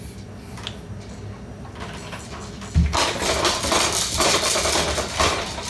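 Baby bouncing in a Fisher-Price Jumperoo bouncer. About halfway in there is a sudden start of irregular knocks and rattles from the seat and frame, roughly two a second.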